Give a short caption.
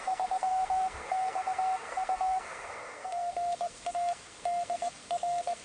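Morse code (CW) from a Yaesu FT-817 transceiver.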